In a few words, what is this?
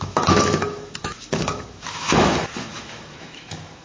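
cleaver chopping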